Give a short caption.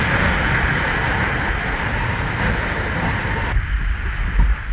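Rough sea surf breaking and washing over a rocky shoreline, a continuous hiss and rush, with wind buffeting the microphone.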